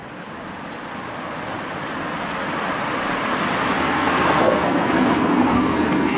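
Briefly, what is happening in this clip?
A motor vehicle on the road.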